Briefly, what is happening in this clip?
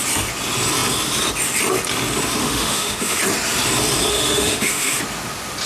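The small steel cutter of a Stanley 71 router plane being honed by hand, rubbed back and forth over a sharpening block in repeated strokes that give a dry rasping scrape.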